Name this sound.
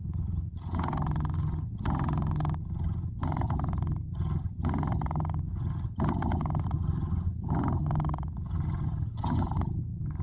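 cat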